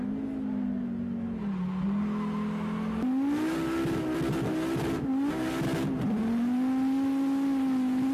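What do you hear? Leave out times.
Competition car engine heard from inside the cockpit, its revs climbing and dropping again and again as the throttle is worked, with several stretches of tyre squeal.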